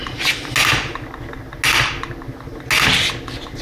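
Solenoid-powered model hit-and-miss engine running: the solenoid fires with a sharp metallic clack about once a second, four times, each clack dying away quickly, with faint ticking from the turning engine between.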